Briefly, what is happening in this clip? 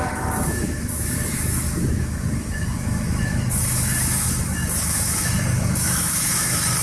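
CSX freight train's lead diesel locomotives approaching and passing close, engines rumbling and growing louder.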